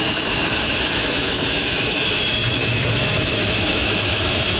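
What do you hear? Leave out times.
Model train of a JR West DE15 diesel locomotive with a Russell snow plow running along the layout's track: a faint steady whirr and hiss, with a few light clicks and a low hum that comes and goes.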